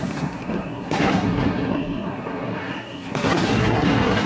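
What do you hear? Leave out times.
Fireworks bursting in the air.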